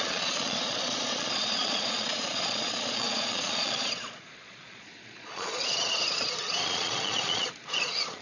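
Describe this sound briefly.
1/10-scale RC crawler's electric motor and gearbox whining in bursts, rising and falling in pitch as the throttle is worked and cut several times, with the tyres spinning on loose gravel and rock.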